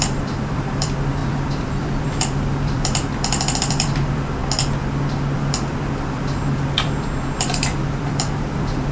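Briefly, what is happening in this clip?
Scattered computer keyboard keystrokes and mouse clicks, some in quick pairs, over a steady low hum.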